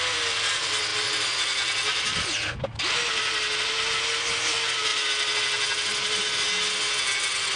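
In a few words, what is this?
power tool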